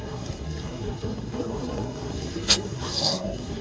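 Shop ambience: a steady low rumble with indistinct voices in the background, and one sharp click a little under three seconds in.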